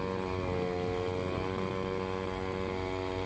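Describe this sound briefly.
Sport motorcycle engines held at high revs during burnouts, spinning their rear tyres.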